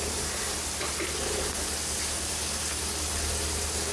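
Chicken tails and skin sizzling steadily as they fry over low heat in their own rendered fat in a nonstick pan, the fat now fully rendered out. A few light taps of a spatula stirring come between one and two seconds in.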